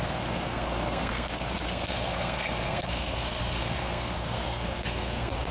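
A cricket chirping faintly, short high chirps about three a second, over a steady low hum, with a few sharp clicks near the end.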